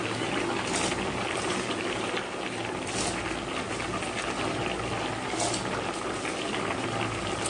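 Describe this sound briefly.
Milk boiling in a brass pongal pot on a gas stove: a steady bubbling hiss with small pops scattered through it.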